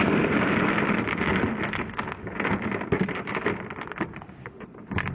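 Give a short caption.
A large batch of glass marbles pouring out of a plastic tub, clattering against each other and the tub.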